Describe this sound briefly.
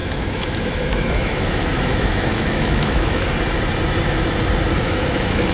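Steady low noise of a car heard from inside its cabin, with a few faint clicks.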